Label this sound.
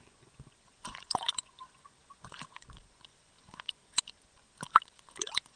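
underwater water noise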